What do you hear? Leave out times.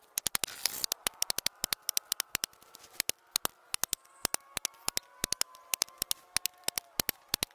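A wooden mallet tapping a chisel into the soft top of a palm trunk.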